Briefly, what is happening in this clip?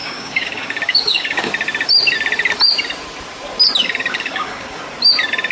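Jungle babblers calling: bouts of short, squeaky, repeated notes.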